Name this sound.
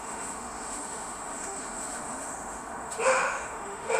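animal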